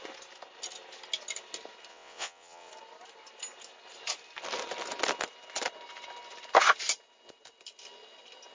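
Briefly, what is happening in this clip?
Hand ratchet clicking in several bursts as bolts are taken off an engine, with clinks of metal tools and parts in between.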